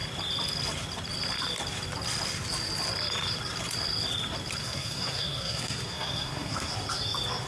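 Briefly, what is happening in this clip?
Insects chirping steadily in two high, pulsing trills, one of them coming and going in runs.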